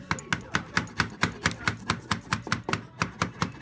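Rapid light tapping, about six taps a second, as a piece of glass is tapped home into the lead came of a stained glass panel.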